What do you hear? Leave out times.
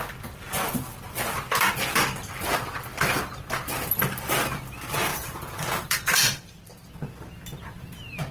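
AR-style rifle being handled on a concrete shooting bench: a string of small clicks and knocks.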